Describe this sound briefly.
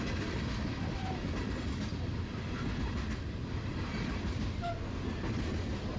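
Loaded coal train's hopper cars rolling past.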